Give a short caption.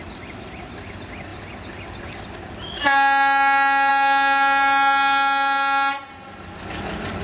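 Diesel locomotive of a Bangladesh Railway intercity express approaching and passing: the engine hums at a distance.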